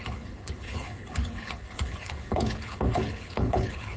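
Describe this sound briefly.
A coated wire whisk beating a milk and egg-yolk mixture in a nonstick pot: its wires click and scrape against the pan in quick runs of strokes, with the liquid sloshing, and short pauses between the runs.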